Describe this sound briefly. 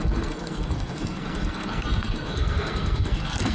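Wind buffeting the microphone.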